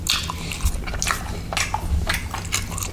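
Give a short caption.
Close-miked chewing of food: wet mouth clicks and smacks at irregular intervals.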